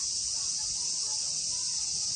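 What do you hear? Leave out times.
Steady, high-pitched chorus of cicadas in summer woodland, with faint distant voices and low rumbles of wind on the microphone.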